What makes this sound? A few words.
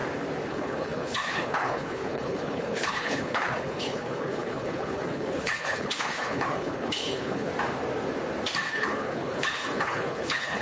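power hammer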